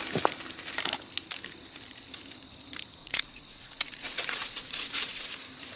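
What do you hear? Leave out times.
Dry sticks and twigs snapping and clattering as a campfire is laid by hand.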